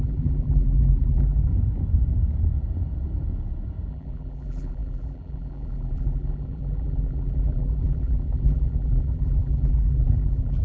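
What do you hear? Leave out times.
A car driving on wet streets, heard from inside the cabin: a steady low rumble of engine and road noise.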